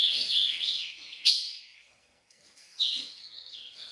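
Caged songbird singing: a fast warbled run of stepped notes, then a sharp chirp about one and a half seconds in. After a short pause, another brief phrase comes about three seconds in.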